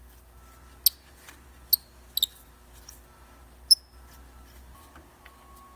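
Short, sharp metal squeaks from a rusty parking brake lever knob as it is unscrewed by hand on its steel threads. There are four chirps, the third of them doubled.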